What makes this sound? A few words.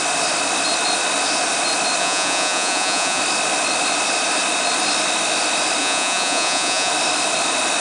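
background noise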